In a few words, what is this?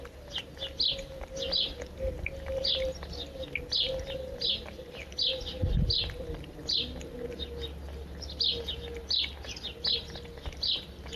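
birds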